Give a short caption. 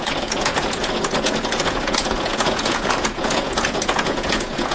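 Hail falling on a hard surface: a dense, steady patter of sharp ticks, with louder single hits scattered among them.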